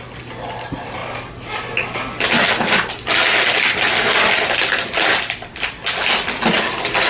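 Snack packaging rustling and crinkling as a hand rummages through a cardboard box of packaged snacks. The rustling starts about two and a half seconds in, with a sharp click about five seconds in.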